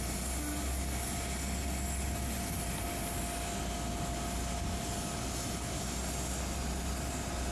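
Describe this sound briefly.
Auxiliary power unit of an Airbus A330-200 freighter running steadily ahead of engine start: a continuous low rumble with a thin, steady high-pitched whine over it.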